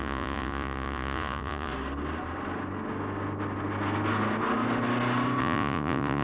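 A car driving on a rough dirt track, heard from inside: steady engine hum with road and tyre noise, the hum stepping up in pitch about two and a half seconds in and again about four and a half seconds in.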